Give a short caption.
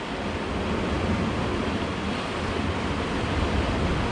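Sea surf washing against a rocky shore, a continuous rush that swells and eases.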